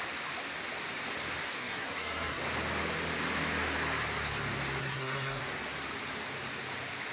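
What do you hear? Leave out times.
Steady rain falling on dense tree foliage, an even hiss of drops.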